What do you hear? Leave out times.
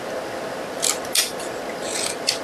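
Scissors snipping paper or cardstock: a handful of short, sharp snips at uneven intervals.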